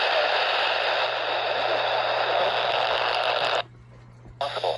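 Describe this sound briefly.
Handheld radio receiver giving out steady static hiss as it is switched between bands.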